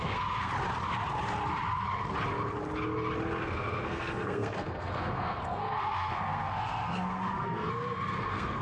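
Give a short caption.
Ford Mustang drift cars sliding in tandem: engines revving up and down, with tyres squealing and skidding throughout.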